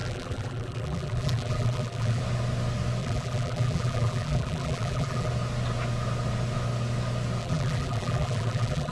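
A steady low machine hum, with a faint click about one and a half seconds in.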